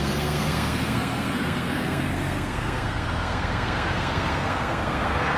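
Steady low engine hum and traffic noise heard from inside a car's cabin through a dashcam microphone, with the car idling or creeping in slow traffic.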